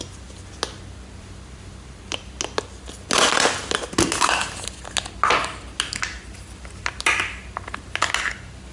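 Small hard plastic toy containers, a capsule egg and a round pot, handled close to the microphone: bursts of sharp clicks and crackling plastic rubbing. The loudest cluster comes about three seconds in, with smaller clusters through the middle of the stretch.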